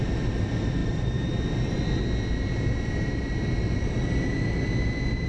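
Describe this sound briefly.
Ilyushin Il-76's four turbofan engines running steadily during a low pass over the runway, a deep rumble under a high engine whine.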